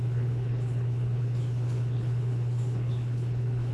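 A steady low hum runs on without change, with a few faint clicks over it.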